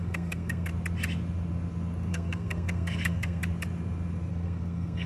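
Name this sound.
bird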